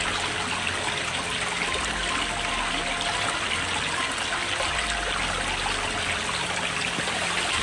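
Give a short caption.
Creek water running steadily, a continuous rushing trickle.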